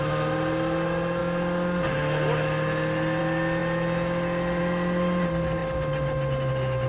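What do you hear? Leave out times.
Skoda Fabia R5 rally car's turbocharged four-cylinder engine heard from inside the cabin, accelerating hard with three quick upshifts, each dropping the pitch. Past the stage finish it lifts off, and the engine note and a high whine fall away to a low steady run. A steady electrical hum runs underneath.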